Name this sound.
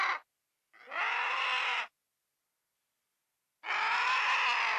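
vulture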